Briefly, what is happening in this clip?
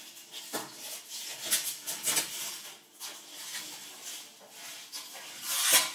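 Plastic protective film crinkling as it is peeled off and handled, with hands rubbing and pressing a clear PETG sheet onto a wooden desktop: irregular rustles and light knocks.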